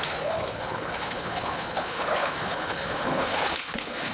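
Skateboard wheels rolling over concrete, a steady rumble, with a sharp clack of the board about four seconds in.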